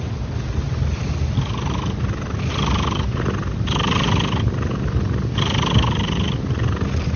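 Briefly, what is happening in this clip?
A resting cat purring softly.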